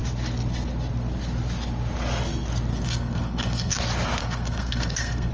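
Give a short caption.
Scattered light clicks and taps of small metal hardware as battery cable terminals are screwed onto the posts of a small 12-volt sealed lead-acid battery, over a steady low hum.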